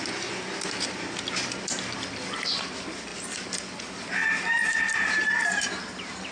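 A rooster crowing once: a long pitched call lasting about a second and a half, starting about four seconds in. Scattered light clicks are heard around it.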